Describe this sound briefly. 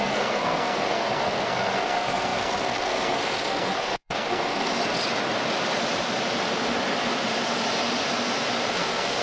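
Chicago Central & Pacific diesel locomotives running past at close range, their engines and wheels on the rails making a loud, steady noise.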